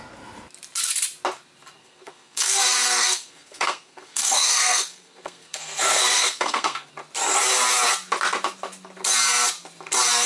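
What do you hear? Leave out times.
Cordless drill run in about twenty short trigger bursts, its motor whirring up and falling back each time.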